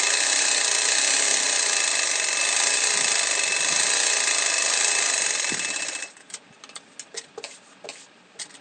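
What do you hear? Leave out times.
Sewing machine stitching fabric.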